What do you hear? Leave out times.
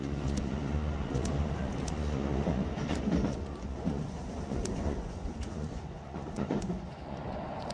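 Keikyu limited express train running at speed, heard from inside the passenger car.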